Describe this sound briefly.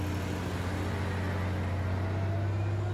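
A train running close by.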